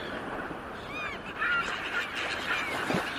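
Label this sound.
bird flock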